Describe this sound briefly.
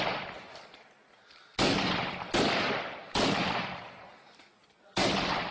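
Gunfire: about twenty single shots, each a sharp crack that rings out in a long echo.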